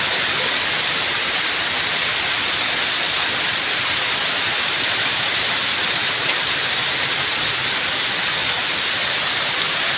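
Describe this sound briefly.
Heavy storm rain pouring steadily onto trees and garden plants, an even rushing hiss that does not let up.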